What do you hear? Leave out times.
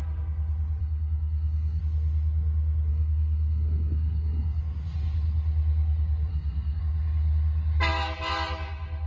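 Air horn of an approaching ex-Norfolk Southern SD60M diesel locomotive sounding the grade-crossing signal: long, long, short, long.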